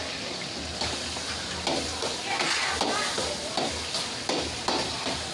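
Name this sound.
wok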